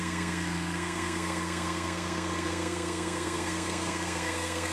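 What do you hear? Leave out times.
Suzuki Burgman 650 maxi-scooter's parallel-twin engine idling steadily, holding an even pitch with no revving.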